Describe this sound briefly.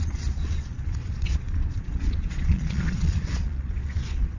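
Rustling and scattered crackles of dry leaves, twigs and rotten wood as a dog roots through a brush pile along a fence and logs are shifted by hand, over a steady low rumble.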